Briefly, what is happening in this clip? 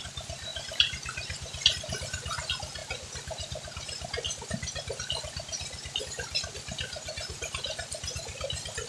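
Tubewell water gushing out of the outlet pipe and splashing onto a woven string bed, over the steady rapid chugging of the engine that drives the pump.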